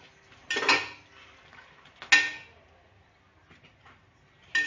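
A steel spoon clinking and scraping against an aluminium pressure cooker while stirring the liquid inside: three ringing metal clinks, about a second in, midway and near the end.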